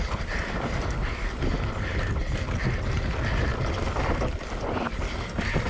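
Mountain bike riding fast down a dry dirt trail: wind rumbling on a chest-mounted action camera's microphone, tyres running over loose dirt, and frequent short knocks and rattles from the bike over bumps.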